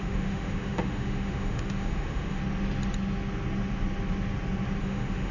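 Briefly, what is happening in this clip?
Steady low electrical hum and background noise.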